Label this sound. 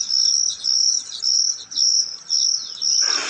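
insect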